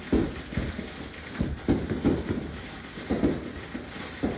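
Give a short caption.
Fireworks going off.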